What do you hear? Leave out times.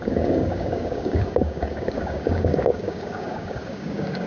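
Water heard underwater through a camera.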